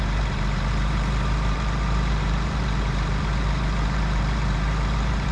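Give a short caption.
Oliver 1550 tractor's engine idling steadily.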